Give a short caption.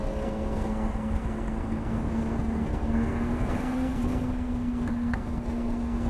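Motorcycles running at highway speed with heavy wind rush on a helmet-mounted microphone.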